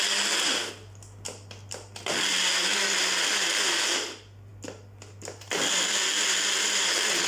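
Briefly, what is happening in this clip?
Mixer Bullet Evolution personal blender running in pulses.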